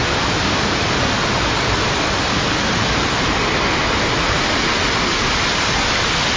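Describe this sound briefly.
Water rushing steadily over shallow rock cascades close to the microphone: an even, unbroken hiss.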